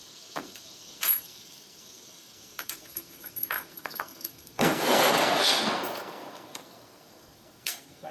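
Metallic clicks and small rattles as a falling-block Sharps rifle in 38-55 is reloaded: the breech worked and a cartridge taken from a plastic ammo box, clicking about two and a half to four and a half seconds in and once more just after eight. About four and a half seconds in comes one loud, sudden bang with a long echoing tail.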